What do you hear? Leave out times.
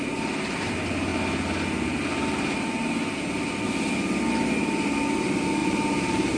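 Fiber cement board processing machine running: its electric motors and rollers give a steady mechanical hum with a constant high whine, with occasional light knocks.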